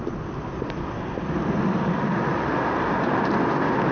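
A car approaching along a street, its engine and tyre noise building steadily louder as it comes closer.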